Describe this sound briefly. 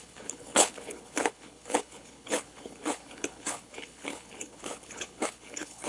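Close-miked eating of toasted sandwich bread: crisp bites and crunchy chewing through the toasted crust, with many small crackles.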